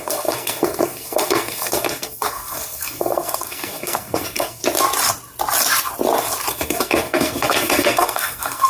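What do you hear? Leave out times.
Wire balloon whisk clicking and scraping against a stainless steel mixing bowl in rapid, repeated strokes, beating water into a flour, sugar and powdered-milk batter.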